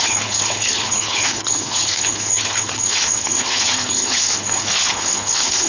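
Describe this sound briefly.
Insects chirring steadily in a high, continuous drone with a regular pulsing chirp, over footsteps and rustling through grass.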